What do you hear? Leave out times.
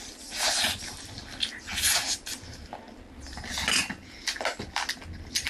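Close-up eating sounds: chewing and mouth noises as noodles are eaten by hand.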